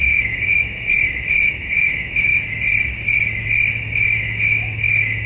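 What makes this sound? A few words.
cricket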